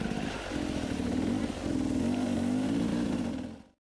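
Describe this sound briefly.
Dirt bike engine running in low gear on a trail, its pitch rising and falling as the throttle is worked.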